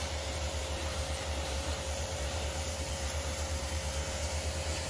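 Pressure washer running, its water jet spraying against a tractor's plastic roof canopy: a steady hiss over a low hum that pulses quickly.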